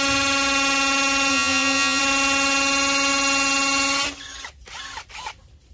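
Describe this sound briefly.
DeWalt cordless drill running under load, its bit boring into a masonry wall with a steady motor whine.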